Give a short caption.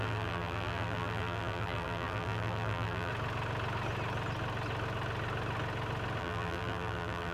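Kubota compact tractor's diesel engine running steadily while the tractor creeps forward towing a chicken tractor across pasture.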